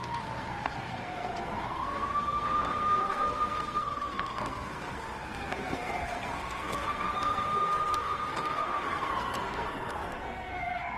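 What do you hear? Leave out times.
Police siren wailing.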